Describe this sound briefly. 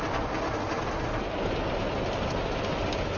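Heavy rain falling on a campervan's roof and windscreen, heard from inside the van: a steady, dense patter with many small, sharp drop hits.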